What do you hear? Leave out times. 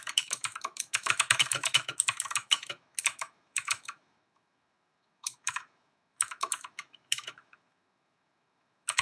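Typing on a computer keyboard.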